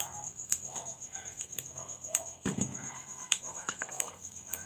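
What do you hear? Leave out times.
Crickets chirping steadily in a continuous high trill, over irregular crisp snaps as yardlong beans are broken into pieces by hand.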